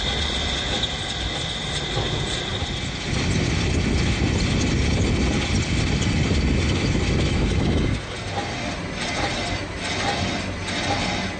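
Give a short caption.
Heavy engine lathe running, its tool cutting a large steel shaft with a steady mechanical noise.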